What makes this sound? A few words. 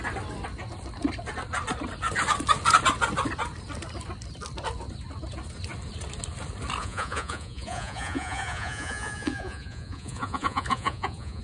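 chicken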